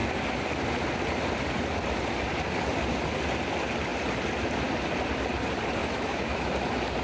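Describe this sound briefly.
Shallow mountain stream rushing over and between boulders close by, a steady, even rush of water.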